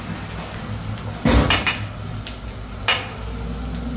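Banana halves in butter and sugar caramel sizzling softly in a frying pan just after being flambéed with Grand Marnier, with a sharp knock about one and a half seconds in and a lighter one about three seconds in.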